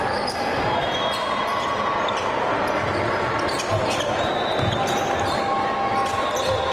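Indoor volleyball rally: several sharp hits of the ball and sneakers squeaking on the hardwood court. Under them runs the steady, echoing chatter of players and spectators in a large gym hall.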